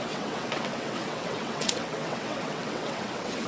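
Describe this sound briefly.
A forest stream runs steadily, with a few sharp snaps of dry sticks.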